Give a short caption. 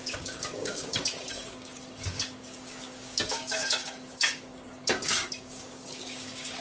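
Kitchen tap running into a sink while dishes and utensils are washed.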